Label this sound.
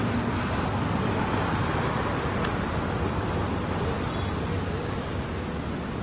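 traffic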